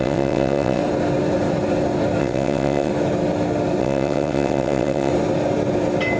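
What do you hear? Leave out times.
Steady motor hum of a hydraulic forging press's power unit running. Bright metallic clinks and taps of steel on steel ring out in clusters.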